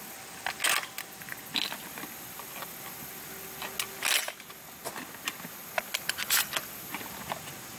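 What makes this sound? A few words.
shotgun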